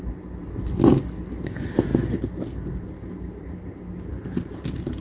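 Plastic kandi beads clicking softly against each other as they are handled and threaded onto elastic string, with one sharper click about half a second in.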